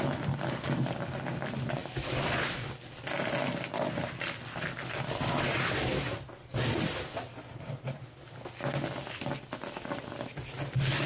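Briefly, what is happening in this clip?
Hand crumbling and squeezing chunks of a crisp dried slab of baking soda, lemon Comet cleanser and chalk: soft crunching and crackling as the slab breaks and powder sifts down. It comes in irregular bursts, with a few sharper crunches.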